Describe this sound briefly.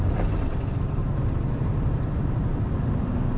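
Peterbilt 579 semi truck's engine running under way, heard from inside the cab, a steady low rumble with road noise.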